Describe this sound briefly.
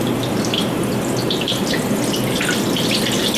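Water poured from a plastic jug into a perforated rainmaker tray, dripping through its holes as simulated rain onto a floodplain model; the dripping grows steadily louder.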